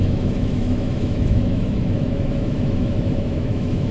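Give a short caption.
Hydraulic excavator's diesel engine running steadily under working load while it digs and dumps sand into a dump truck, the engine note swelling a few times.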